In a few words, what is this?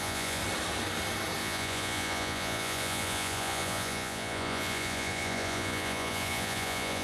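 vacuum cleaner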